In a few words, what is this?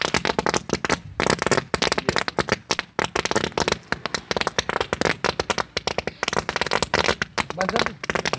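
firecracker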